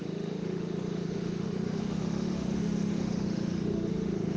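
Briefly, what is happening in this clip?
ATV (four-wheeler) engine running steadily.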